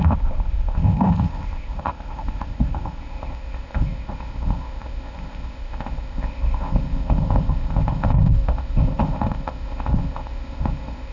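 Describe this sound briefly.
Water lapping and knocking against the hull of a Hobie Adventure Island sail kayak, heard as an irregular low rumble with scattered sharp knocks.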